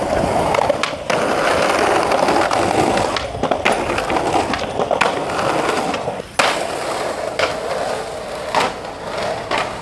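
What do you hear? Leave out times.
Skateboard wheels rolling over pavement and brick, with repeated sharp clacks and snaps of the board popping and hitting the ground.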